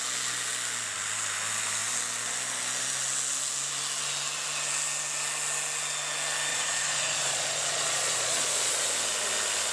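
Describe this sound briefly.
International Harvester pulling tractor's diesel engine running at full power under load.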